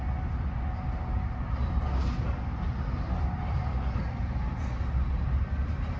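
Interior running noise of an NJ Transit Multilevel passenger coach at speed: a steady low rumble of wheels on rail with a faint steady whine.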